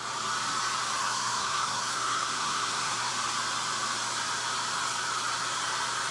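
Handheld hair dryer clicking on and coming up to full speed within about a second, then blowing steadily: a rushing hiss with a steady whine in it, drying wet denim shorts.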